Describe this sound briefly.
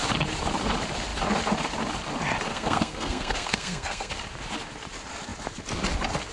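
Mountain e-bike rolling over a rough trail.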